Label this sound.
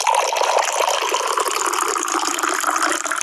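sound effect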